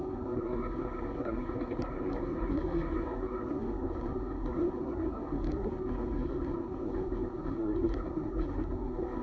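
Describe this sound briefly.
Steady riding noise of a bicycle rolling along a paved bike path, heard from the moving bike: an even rumble with a constant hum and scattered light clicks and rattles.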